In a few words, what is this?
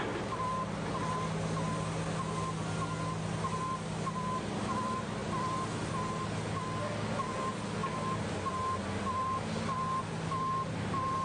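reversing alarm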